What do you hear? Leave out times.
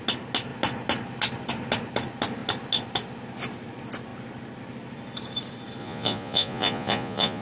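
Antler billet striking the edge of a stone Clovis-point preform.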